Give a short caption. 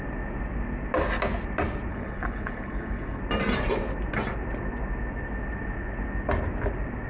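Scattered light knocks and clinks from a metal baking tray as chicken and potato slices are arranged on it by hand, over a steady background hum with a faint high tone.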